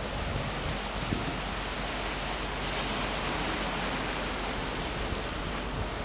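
Steady rushing noise of wind buffeting the microphone, with low rumbling gusts underneath.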